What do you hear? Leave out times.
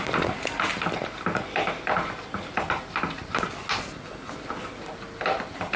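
A stirring stick tapping and scraping around a plastic bowl as slime is mixed, giving irregular clicks and knocks.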